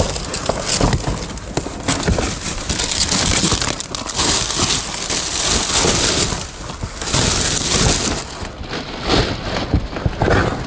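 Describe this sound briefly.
Cardboard boxes, paper and plastic bags rustling, crinkling and knocking against each other as a gloved hand rummages through them, in a continuous irregular clatter.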